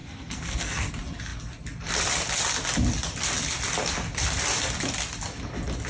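Mini goldendoodle puppies playing with their toys: rustling and crinkling as they chew and shove them about, and soft patter of paws on the floor. The noise grows louder about two seconds in, with a light thump about a second later.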